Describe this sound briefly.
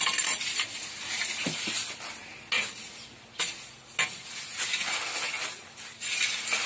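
A long-handled rake scraping over a dirt coop floor, with irregular knocks and clanks as it is dragged and set down, and occasional bird sounds from the poultry.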